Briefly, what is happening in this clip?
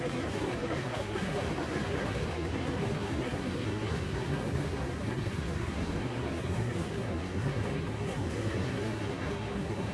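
A long mixed freight train's cars rolling past close by.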